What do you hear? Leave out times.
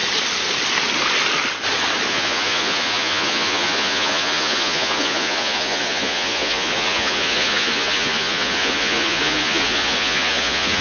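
Steady rushing and pattering of water: pipe outlets pouring into shallow tanks crowded with hybrid magur catfish fry, the fish splashing at the surface as they feed.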